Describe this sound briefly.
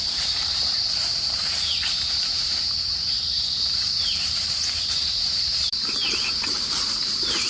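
Forest insects keep up a steady high-pitched drone.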